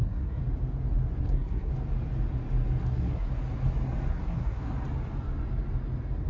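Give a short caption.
Steady low rumble of a vehicle on the move, heard from inside the cabin: engine and road noise.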